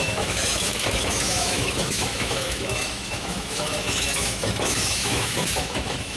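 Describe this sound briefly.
Automatic assembly machine for 6205 ball bearings running: a steady mechanical clatter with frequent sharp metallic clicks and clinks of steel balls and bearing rings.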